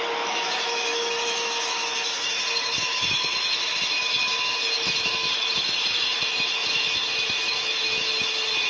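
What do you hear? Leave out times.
Electric diamond core drill with a 4-inch core bit running steadily as it cuts into a concrete wall, its motor whine sagging slowly in pitch under the load of the cut.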